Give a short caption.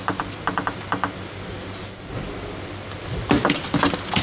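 Celluloid-type table tennis ball clicking: a quick run of light bounces on the table before the serve.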